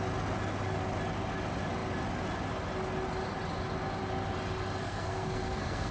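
Class 66 diesel locomotive's two-stroke V12 engine running at low power as it moves slowly, a steady low drone with faint steady tones above it.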